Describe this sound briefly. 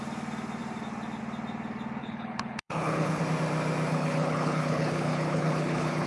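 Wood-Mizer LT15 portable band sawmill running, its engine holding a steady pitch as the band blade saws through a dry eastern red cedar log.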